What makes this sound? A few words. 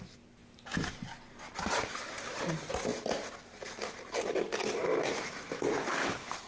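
packaging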